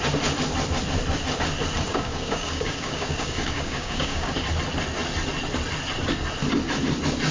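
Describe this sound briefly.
Steam-hauled passenger train running along the line, heard from an open carriage window: a steady rumble and rush with the wheels clattering over the rail joints.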